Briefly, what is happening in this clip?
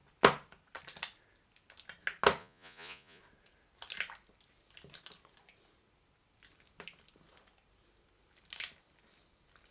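Sticky homemade slime, a mix of old slimes, being kneaded and stretched by hand: irregular wet clicks, pops and squelches.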